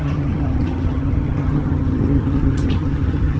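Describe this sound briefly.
A steady low rumble with a constant mechanical hum of running machinery, with a few faint ticks.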